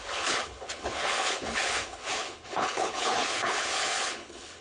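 Cardboard packaging of a boxed figure being handled and opened: rustling and sliding of cardboard, with two sharp knocks close together about three seconds in.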